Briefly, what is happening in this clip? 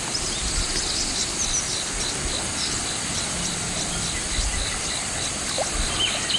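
Outdoor ambience: a steady high-pitched insect drone.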